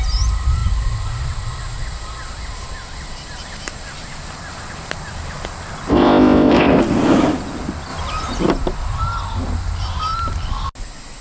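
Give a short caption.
Small birds chirping by the water.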